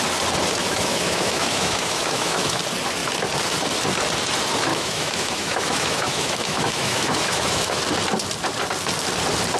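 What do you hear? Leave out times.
Heavy rain in a thunderstorm's core drumming on a vehicle's roof and windshield, a dense steady hiss packed with individual drop strikes.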